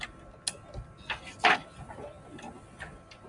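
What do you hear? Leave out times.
Scattered sharp clicks and knocks, about a dozen at uneven intervals, like small hard objects being handled on a desk, over a faint steady high-pitched tone.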